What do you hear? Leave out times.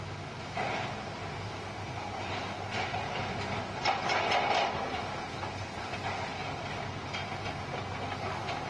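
Hydraulic excavators demolishing a building: their diesel engines run steadily while rubble and timber clatter and scrape under the buckets, with several sharp crashes.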